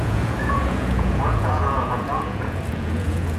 LA BAIGNOIRE DES AGITÉS/Radio cops at the corner - LA BAIGNOIRE DES AGITÉS/Radio cops at the corner Aleppo syria